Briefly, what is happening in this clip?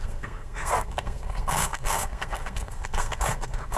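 A person eating malatang noodles.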